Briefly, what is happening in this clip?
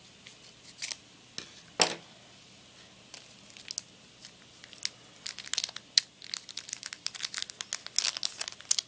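A trading card booster pack's wrapper being torn open and crinkled. It comes as scattered crackles.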